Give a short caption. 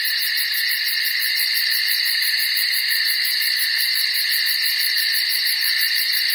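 Steady high-pitched night animal calls with scattered fainter calls.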